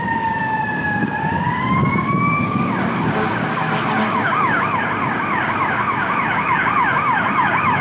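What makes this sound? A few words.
siren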